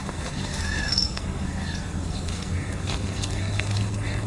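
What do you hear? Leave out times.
Distant waterfowl calling over and over in short, faint calls.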